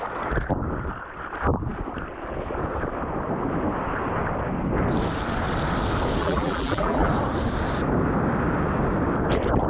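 Water rushing and splashing around a surfboard, with wind buffeting the microphone. A brighter hiss of spray joins for about three seconds midway, and near the end come a few sharp splashes in whitewater.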